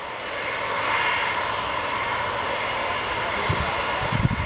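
Boeing 747-400F freighter's four turbofan engines running as it taxis: a steady jet rush with a thin high whine over it. Irregular low thumps come in near the end.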